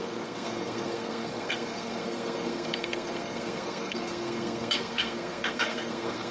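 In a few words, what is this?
hand tools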